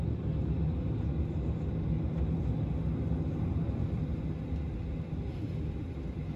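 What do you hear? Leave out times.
Cabin noise inside a Boeing 737-700 taxiing after landing.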